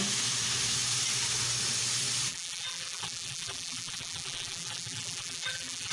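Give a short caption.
Chicken gizzards sizzling in hot oil in a frying pan with onions and garlic, stirred with a spatula that scrapes and clicks against the pan now and then. A steady low hum runs underneath.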